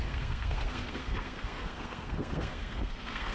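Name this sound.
mountain bike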